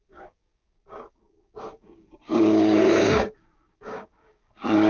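A large animal roaring: a few short breathy sounds, then a loud deep roar about a second long, with a second roar starting near the end.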